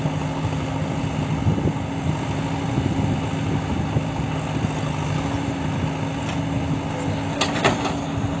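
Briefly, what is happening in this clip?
JCB 3DX backhoe loader's diesel engine running steadily as it digs and swings a load.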